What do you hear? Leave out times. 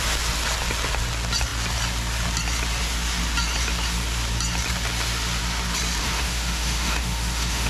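Fried rice being stir-fried: a steady sizzle with the scrape and clink of a spoon or spatula working the rice in the pan.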